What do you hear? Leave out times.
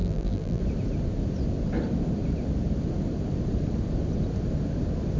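Steady low rumble of wind buffeting the camera's microphone.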